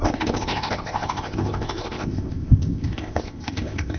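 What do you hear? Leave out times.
Pencils on paper.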